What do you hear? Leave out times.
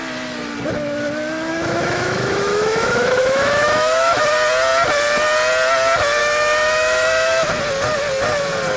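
Onboard sound of a 2002 Minardi Formula One car's Asiatech V10 at racing revs.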